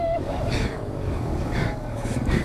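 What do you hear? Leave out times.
Motorcycle engines running and revving as the bikes ride off across the lot, heard from a helmet camera.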